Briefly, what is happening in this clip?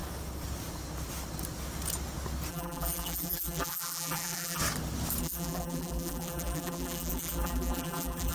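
Bangles on the wrists clinking and jingling lightly with scattered small clicks while hand-stitching, with a few longer rustles of cloth and thread being pulled through.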